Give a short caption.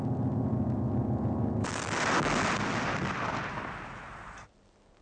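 Film soundtrack.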